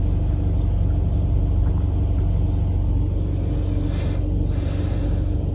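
Mercedes-Benz A180's M270 four-cylinder petrol engine idling steadily, heard from inside the cabin. It is warm, with coolant near 80 °C after the map-controlled thermostat was replaced.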